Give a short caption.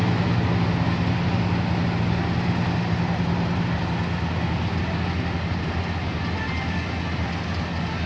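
Combine harvester running steadily in wheat: a loud, even drone of engine and machinery.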